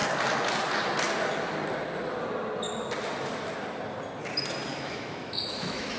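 Table tennis ball clicking off bats and the table in irregular knocks during a doubles rally, over steady hall noise. A few short high squeaks come in the second half.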